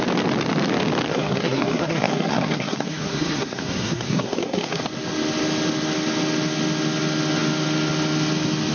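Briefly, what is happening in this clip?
Rotax two-stroke ultralight engine on a low fly-by.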